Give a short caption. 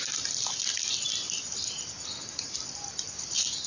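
Steady high-pitched drone of insects in tropical brush, with faint short chirps now and then.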